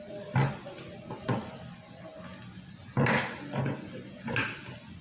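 A fork stabbing raw chicken pieces sitting in fish-sauce marinade in a plastic bowl, its tines knocking against the bowl: about seven short, irregular knocks, the loudest about three seconds in.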